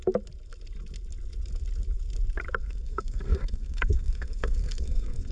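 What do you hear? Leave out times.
Submerged camera's underwater sound: a steady deep, muffled rumble of water against the housing, with scattered clicks and crackles of bubbles.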